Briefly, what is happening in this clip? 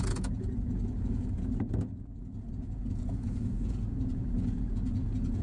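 Vehicle engine idling steadily.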